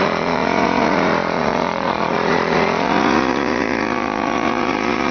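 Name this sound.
snow bike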